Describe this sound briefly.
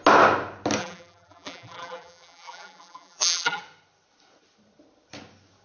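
Wooden mallet knocking a chisel down through a thin strip on a cutting mat: sharp knocks in groups of two or three, with pauses between, and a few light clicks.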